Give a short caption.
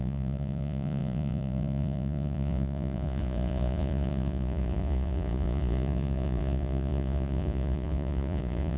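Chevrolet Camaro SS V8 idling with a steady, deep low rumble.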